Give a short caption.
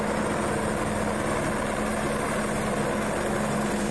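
Airbus H125 single-turboshaft helicopter flying close by, with its rotor and engine running loud and steady.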